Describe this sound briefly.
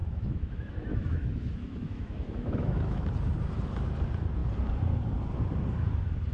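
Wind buffeting the microphone of a helmet-mounted action camera in uneven gusts while a Honda Click 150i scooter is ridden, its single-cylinder engine running underneath.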